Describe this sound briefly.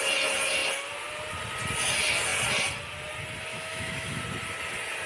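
Power tool motor running with a steady whine during metalwork.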